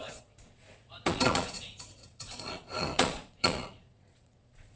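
A wooden spatula scraping and knocking against a granite-coated wok while stir-fried sweet corn, peas and spinach slide out into a serving bowl. Several rough scraping strokes come between about one and four seconds in, then the sounds stop.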